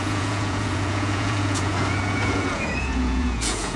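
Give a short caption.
Diesel engines of heavy earthmoving machines working, revving up and dropping back several times under load, with high metallic squeals and a few clanks.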